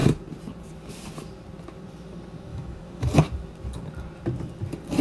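Scissors slicing through packing tape on a cardboard shipping box while the box is handled: short scraping, rustling cuts at the start and again about three and five seconds in, quiet in between.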